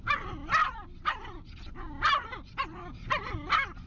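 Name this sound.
dog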